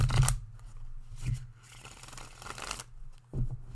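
A deck of tarot cards being riffle-shuffled: the dense riffle runs out about half a second in, followed by softer rustling and flicking of the cards being handled, and a soft knock near the end as the deck is squared.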